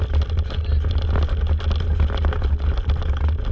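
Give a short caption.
Wind buffeting the microphone of a mountain bike's camera on a fast ride down a dirt trail, with the bike and tyres clattering over rough ground.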